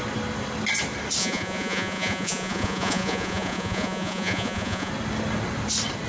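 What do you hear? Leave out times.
Automatic chuck bottle-capping machine running with gallon amber glass jugs.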